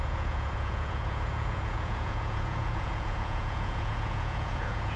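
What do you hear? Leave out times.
Heavy diesel trucks and equipment running steadily.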